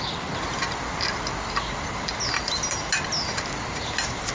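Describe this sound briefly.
Allen key ticking and clinking against the stem's faceplate bolts while the handlebar clamp is tightened: many short, irregular light metallic clicks. Birds chirp a few times in the background.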